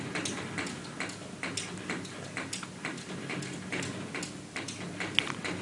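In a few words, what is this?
cat paws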